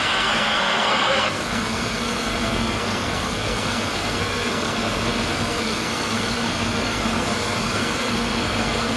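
Steady hiss of steam escaping from the standing 2-6-2T steam locomotive Mountain Prince. It drops to a lower level about a second in.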